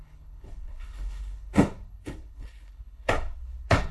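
Sharp knocks of hands striking a PVC windowsill, tapping it home against the window frame as it is seated on mounting foam; about four knocks from about two seconds in.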